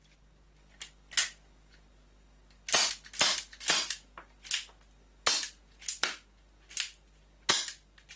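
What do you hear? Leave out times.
Sharp mechanical clicks from a Marushin Mateba airsoft revolver replica being worked by hand.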